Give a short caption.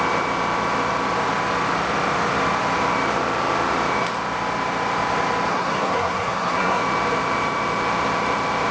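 A sawmill's engine running steadily, with a constant high whine over the engine noise.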